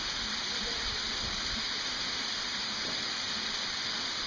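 Waterfall in a narrow canyon, falling water rushing in a steady, even hiss.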